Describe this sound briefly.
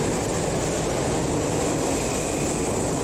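Toei Mita Line 6500-series subway train pulling out of an underground station: the motor whine rises in pitch as it accelerates, over a growing rumble.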